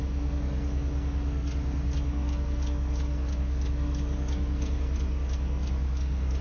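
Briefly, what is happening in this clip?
Tadano 180G-5 crane's diesel engine running steadily, heard from inside the operator's cab as a low drone.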